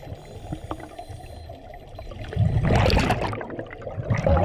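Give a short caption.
Scuba diver breathing through a regulator underwater.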